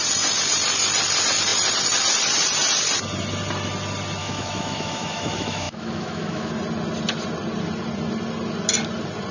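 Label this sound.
lapidary grinder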